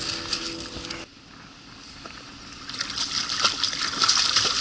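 A hooked young taimen thrashing and splashing at the surface beside the boat, the splashing building up from about three seconds in. Before that, a steady hum stops abruptly just over a second in.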